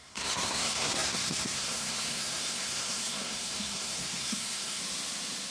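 A heated rock dropped into maple sap in a hollowed-log trough, hissing as the sap boils against it and throws up steam. The hiss starts suddenly, with a few crackles about a second in, then slowly fades.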